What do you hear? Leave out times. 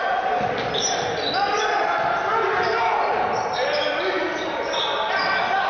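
A basketball bouncing on a hardwood gym floor during play, under a steady mix of players' and onlookers' voices echoing in the hall.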